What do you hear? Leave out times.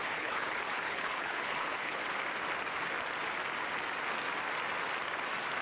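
Large audience applauding steadily, a dense, even clapping that holds at one level.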